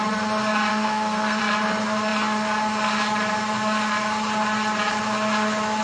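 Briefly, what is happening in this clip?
Electric spindle of a home-built CNC router running with a steady whine.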